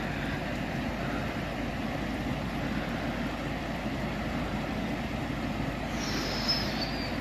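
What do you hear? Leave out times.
Steady rush of floodwater from the overflowing Cèze river spreading over a road.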